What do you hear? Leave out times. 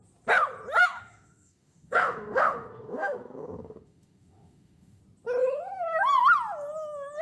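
Dogs barking angrily.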